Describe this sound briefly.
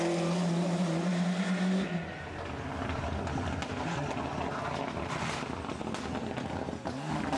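Ford Sierra Cosworth Group A rally car's turbocharged 2.0-litre YB four-cylinder engine at racing revs.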